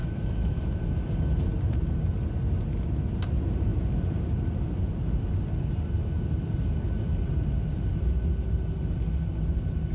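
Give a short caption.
Airliner cabin noise during landing: a steady engine and airflow rumble with a constant high whine.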